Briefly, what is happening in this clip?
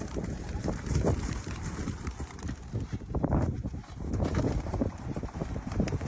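Racing pigeons' wings clattering as flocks burst out of opened metal release crates and take off, mixed with the knocks of crate doors and lids, in a continuous irregular racket of flaps and knocks.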